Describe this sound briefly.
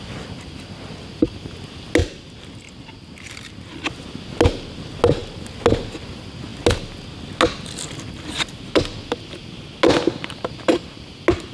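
Chopping blows on a wooden plank against a log block.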